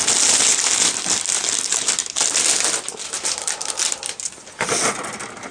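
Thin clear plastic bag crinkling and rustling as plastic model-kit runners are pulled out of it and handled. The crackling dies away about four and a half seconds in.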